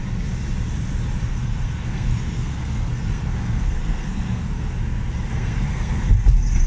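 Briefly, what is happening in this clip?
Steady low rumble of road and engine noise heard from inside a moving car.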